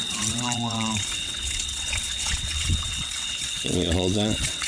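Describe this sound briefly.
Water running from a garden hose onto a skinned snake carcass and the dirt beneath it, a steady pouring and splashing as the meat is rinsed.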